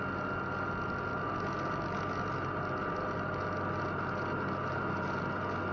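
Farm tractor engine running steadily under load while pulling a field cultivator through the soil, with a constant high tone over the engine note.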